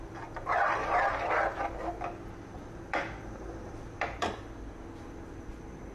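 Steel ladle stirring wet chicken mince in a pot, a wet scraping stir for about a second and a half. Then a sharp clink of the ladle against the pot, and two quick knocks about a second later as it is left resting in the pot, over a faint steady hum.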